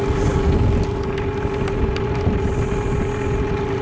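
Outboard boat motor idling steadily as it warms up, a constant hum with a few faint clicks over it.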